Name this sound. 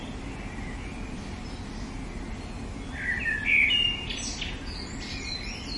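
bird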